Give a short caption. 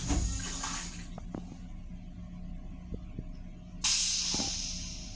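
M7 railcar's stainless-steel toilet flushing.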